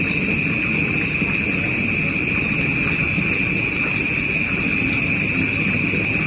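Crickets trilling without a break, a steady high-pitched buzz over faint background hiss.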